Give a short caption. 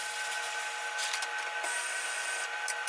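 Electric espresso grinder running a purge cycle to bring fresh beans into the grinding chamber: a steady motor whine over the gritty noise of beans being ground.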